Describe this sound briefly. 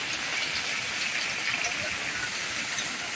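Steady rushing hiss of a muddy river in flood, with faint scattered light ticks over it.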